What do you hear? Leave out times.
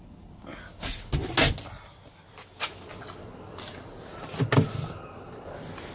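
Three sharp clunks and knocks of car interior fittings being handled.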